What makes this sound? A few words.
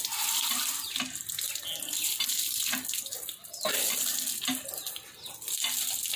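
water pump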